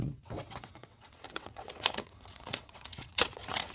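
Plastic wrapping on a trading-card blaster box crinkling and tearing as the box is opened by hand. It is a quick, irregular run of crackles that grows busier after about a second.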